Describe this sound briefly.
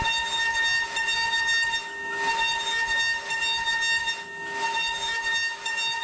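CNC milling machine cutting an aluminium block: a steady high spindle whine over the hiss and crackle of the cut.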